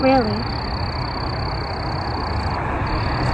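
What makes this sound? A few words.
animal chorus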